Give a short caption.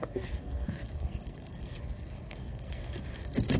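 Scraping, rustling handling noise close to the microphone, with scattered clicks.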